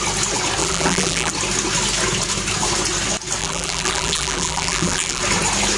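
Loud, steady rush of running water, unbroken throughout.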